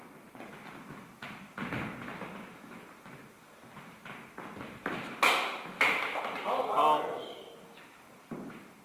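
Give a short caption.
Fencers' footsteps and stamps on a hard hall floor with knocks of steel training swords meeting, in scattered irregular hits.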